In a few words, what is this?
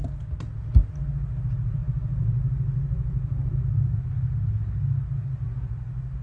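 computer keyboard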